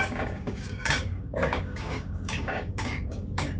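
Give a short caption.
Metal spoons clinking against bowls and a soup pot at the table.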